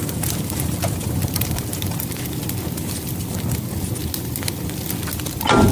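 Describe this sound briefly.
Hands working raw pork belly and butcher's string on a wooden cutting board: soft scattered taps, rustles and small clicks.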